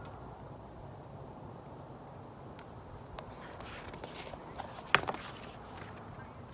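A cricket trilling steadily in a high, slightly pulsing tone, faint. Paper rustles now and then as book pages are handled, and there is one sharp knock a little after five seconds in.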